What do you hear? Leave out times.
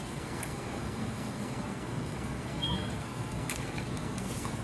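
Restaurant dining-room ambience.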